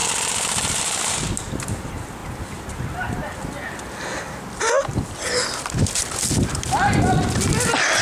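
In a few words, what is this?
airsoft gun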